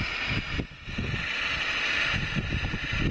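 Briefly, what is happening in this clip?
Radio-controlled Wedico Cat 966 model wheel loader's hydraulic pump and drive motors whining steadily as it pushes snow, with gusty wind buffeting the microphone.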